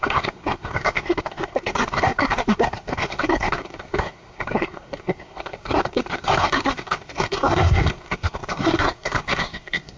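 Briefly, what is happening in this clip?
Dogs lapping and mouthing at a garden hose's stream where it spills into mud, making faint, irregular wet splashes and lapping sounds.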